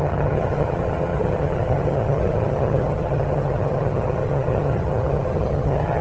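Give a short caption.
Boeing 737-700's CFM56 jet engines at taxi idle, a steady rumble and hum as the airliner rolls slowly past.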